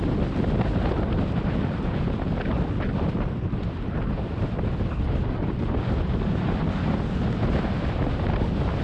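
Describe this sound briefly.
Wind buffeting a helmet or chest camera's microphone during a fast mountain-bike descent, mixed with the steady rumble of tyres on a rough dirt trail and small irregular knocks from the bike.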